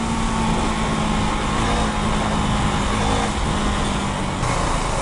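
KTM 390 Duke's single-cylinder engine running at a steady cruise, under loud wind rush and road noise from riding. Near the end the steady engine note drops away and the wind hiss gets brighter.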